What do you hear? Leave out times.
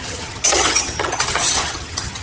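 Small brass and copper scrap pieces clinking and rattling against each other as they are sorted by hand.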